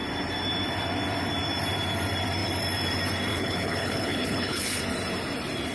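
A locomotive and a rake of milk tank wagons passing close by on the adjacent track. It makes a steady low hum over a continuous rumble of steel wheels on the rails.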